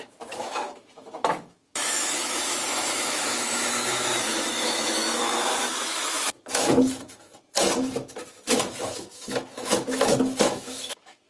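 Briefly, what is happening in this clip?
Woodworking on a hollow-core door: stretches of steady scraping and rubbing on wood, broken by irregular scrapes.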